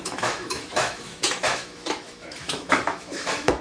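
Irregular clinks and knocks of metal tools and of a boot being handled on a bench stand. Near the end come the first hammer blows, as nailing of the rubber heel cap onto the leather heel base begins.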